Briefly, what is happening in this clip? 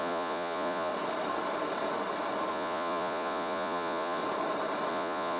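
Steady hiss with a faint hum.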